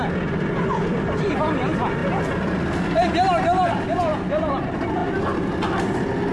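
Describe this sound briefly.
People talking in a busy street market over a steady low mechanical hum.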